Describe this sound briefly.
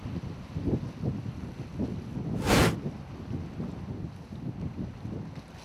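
Low, uneven rumbling noise, wind- or surf-like, with sharp clicks cutting through it.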